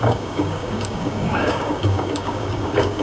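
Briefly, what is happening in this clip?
Steel bench vise being cranked open by its sliding T-handle, its freshly greased screw turning.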